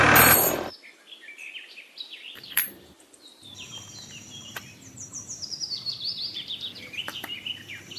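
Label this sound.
bird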